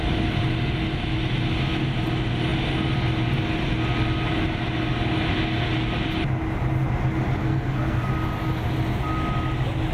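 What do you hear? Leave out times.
Steady loud whine and rumble of airliner ramp machinery at a parked Boeing 787-8, with a constant low hum.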